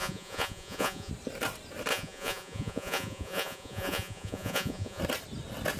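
A small knife slicing thin rings from a peeled onion, its blade clicking sharply on a stainless steel plate about twice a second.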